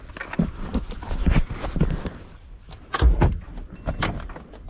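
Knocks and bumps from a pickup truck's open door and cab as someone climbs about inside, several separate thumps with rustling between them; the loudest come about one and a half and three seconds in.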